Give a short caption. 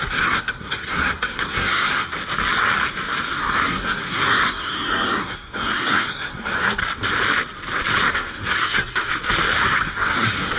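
Fire hose nozzle spraying water in a steady hiss, over irregular knocks and scrapes as burned camper debris is pulled apart.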